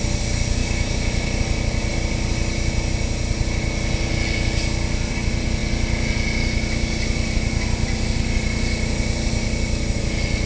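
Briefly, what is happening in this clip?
Fire truck's engine and pump running steadily with a constant drone, over a steady hiss of spraying water streams.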